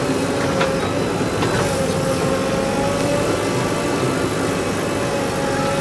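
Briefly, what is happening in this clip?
Diesel engines of a JCB 3DX backhoe loader and a tractor running steadily, with a thin steady whine over the hum. A few sharp clicks or knocks sound through it.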